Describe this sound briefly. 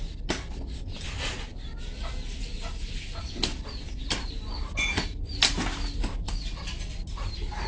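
Hand trowel scraping and digging into loose potting soil around an elephant ear plant's roots, an irregular run of sharp scrapes and knocks.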